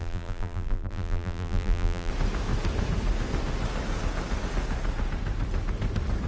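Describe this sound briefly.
Small waves washing in over sand and rock at the shoreline, a steady surf rush.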